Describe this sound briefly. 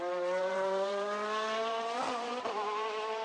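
Ferrari F430 GT2 race car's 4-litre V8.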